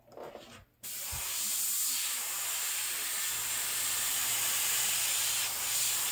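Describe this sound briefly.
Airbrush spraying paint with a steady hiss of air.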